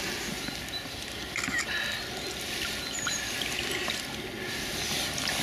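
Water splashing and sloshing as a large brown trout is handled in a landing net in shallow river water and lifted out by hand, with a few sharper splashes about one and a half seconds in and near the end.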